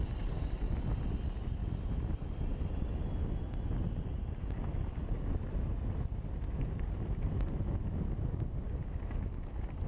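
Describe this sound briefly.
Mountain bike descending a dirt and rock trail at speed: loud wind buffeting on the helmet-camera microphone and tyres rattling over the ground.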